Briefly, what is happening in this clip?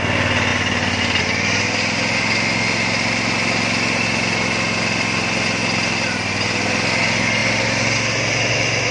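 Small petrol engine of a Stanley hydraulic power pack running steadily and driving the hydraulic circuit of a Platipus anchor driving tool.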